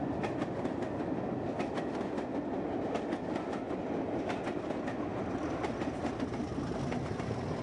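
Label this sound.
diesel train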